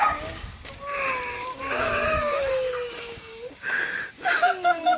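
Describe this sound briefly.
A schnauzer whining and whimpering in long, wavering whines during an excited greeting with its owner. People's voices and laughter are mixed in.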